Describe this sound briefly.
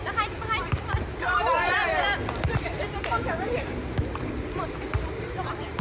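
A volleyball being struck by hands in a beach volleyball rally.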